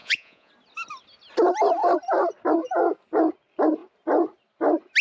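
Working sheepdog barking steadily, about two barks a second, while driving sheep down a hill. A short, sharp rising whistle sounds just after the start and again near the end.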